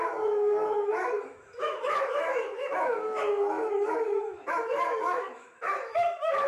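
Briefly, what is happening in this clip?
Sighthound-type dogs howling in long, wavering calls that overlap, breaking off briefly a few times before starting up again.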